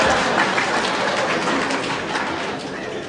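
Audience in a hall laughing and clapping, a steady crowd noise that dies away over the few seconds.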